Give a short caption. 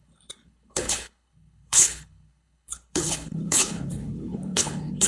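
Metal spoon scraping and clinking against a plate of cuscuz as food is scooped up: about seven short separate strokes.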